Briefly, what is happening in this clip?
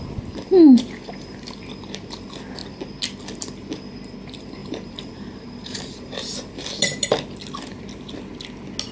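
Eating sounds: a fork clinking against a plate of mussels and noodles, with scattered small clicks and chewing.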